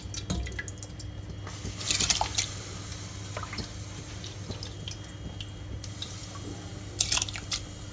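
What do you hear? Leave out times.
Water heating in a stainless steel pot.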